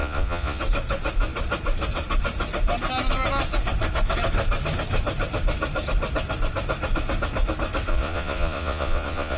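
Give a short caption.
Green Goddess, a 15-inch gauge 4-6-2 steam locomotive, running under steam, heard from its open cab.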